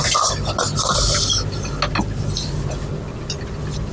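A man's faint, breathy laughter in a few short gasps, dying away to near silence after about a second and a half.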